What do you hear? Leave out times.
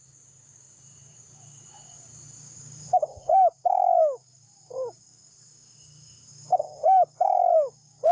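Spotted dove cooing.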